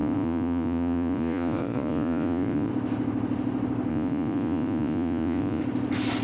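Hiss of an air spray gun laying paint on a boat hull over a steady, rapidly pulsing machine hum. The hiss gets louder near the end.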